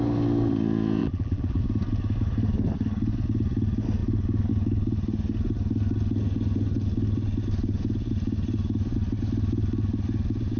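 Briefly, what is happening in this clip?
Dirt bike engine heard from on board, its pitch repeatedly climbing and dropping as it is revved up and shifted.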